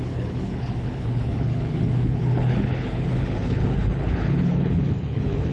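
Road traffic: a steady low rumble of car engines, growing a little louder about two seconds in.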